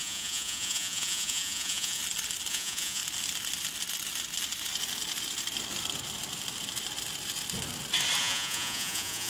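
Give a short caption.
MIG welding arc running along the seam of a steel light pole, a dense crackling sizzle of spatter.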